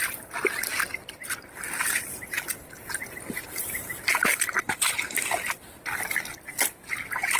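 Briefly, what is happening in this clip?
Pond water and mud sloshing and splashing in short, irregular bursts, with some trickling, as the shallow water is stirred up.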